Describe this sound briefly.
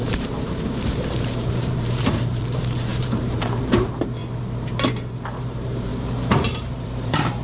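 Stainless steel hotel pans, lids and tongs clinking and knocking during food-trailer prep over a steady machinery hum, with food sizzling on a flat-top griddle.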